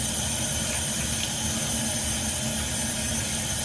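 Water running steadily from a bathroom tap into the sink.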